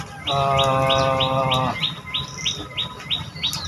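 A bird repeating a short, high, downward-slurred chirp about three times a second. For about the first half, a man's long, flat 'uhh' of hesitation sounds beneath it.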